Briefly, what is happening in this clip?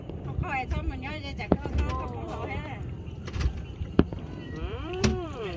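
Aerial fireworks going off in separate booms and cracks at irregular intervals.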